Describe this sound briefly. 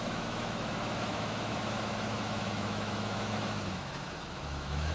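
Heavy diesel machinery running.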